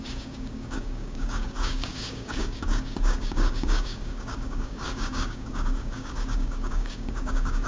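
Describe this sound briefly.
Blue colored pencil scratching on paper in runs of quick, short strokes, with brief pauses between the runs.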